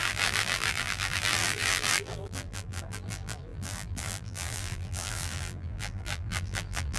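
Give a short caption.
A hand-held stone block rubbed back and forth over a cement surface, making a gritty scraping in quick strokes.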